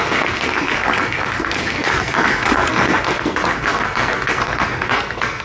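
A small audience applauding, a dense patter of hand claps that thins out and stops near the end.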